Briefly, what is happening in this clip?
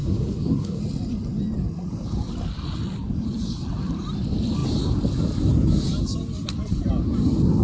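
Wind buffeting the microphone in uneven gusts, over beach-goers' voices and small waves washing onto the sand.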